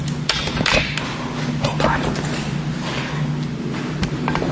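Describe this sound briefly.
Footsteps and scattered sharp clicks and knocks on a hard tiled floor, over a steady low hum, with a few short hissy rushes.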